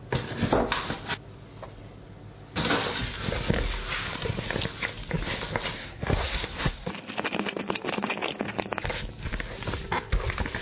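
A gloved hand kneading potato dough of mashed potato, egg and flour in a bowl. A dense run of squishing and crackling starts about two and a half seconds in and goes on steadily, after a few short handling sounds about half a second in.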